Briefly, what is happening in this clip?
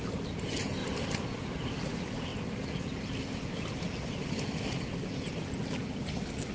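Steady rush of flowing water, with a low steady hum underneath.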